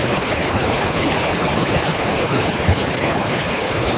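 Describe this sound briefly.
Swollen muddy floodwater rushing past in a steady, continuous wash of noise.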